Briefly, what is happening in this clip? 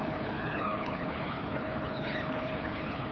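A large flock of seabirds calling all at once, many short overlapping calls, over a steady engine hum.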